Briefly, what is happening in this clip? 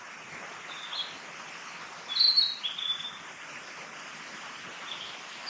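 Woodland birds singing.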